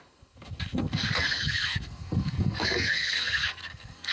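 A spinning reel being cranked in three stretches of about a second each, a whirring buzz, while a hooked fish bends the rod, with a low rumble underneath.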